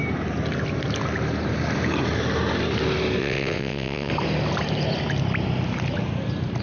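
A motor running steadily, with a few faint clicks over it.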